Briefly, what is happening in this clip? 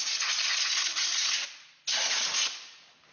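Compressed-air blow gun on a coiled air hose blasting dust and dirt off the top of an engine, in three bursts.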